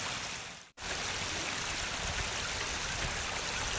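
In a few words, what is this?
stream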